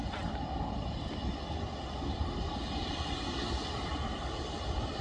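Airbus A330neo's Rolls-Royce Trent 7000 turbofans running at taxi power as the airliner rolls along the taxiway: a steady rumble with a thin, steady high whine.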